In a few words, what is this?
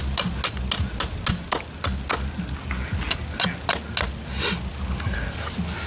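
knife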